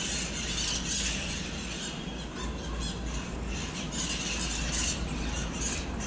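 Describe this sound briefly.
Parrots squawking and screeching in repeated bursts of harsh, high calls, over a steady low rumble.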